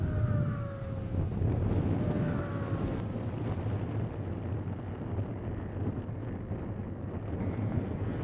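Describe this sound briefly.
Electric brushless motor and propeller of a HobbyKing Moray mini pylon racer running on a 4-cell LiPo, a high whine that swells and fades as it makes fast passes.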